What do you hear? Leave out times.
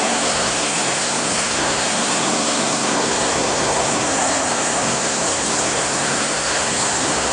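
Turboprop engines of a de Havilland Canada DHC-6 Twin Otter floatplane running steadily, a constant turbine whine over a loud rushing hiss.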